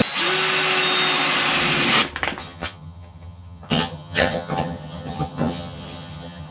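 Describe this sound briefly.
Power drill boring into wood with a long flexible drill bit.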